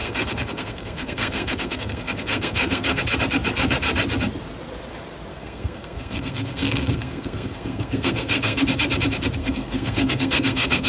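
Flat paintbrush scrubbing sepia paint onto fabric stretched on a board, in quick back-and-forth strokes. Two long spells of rapid rubbing, with a pause and a short bit of brushing in the middle.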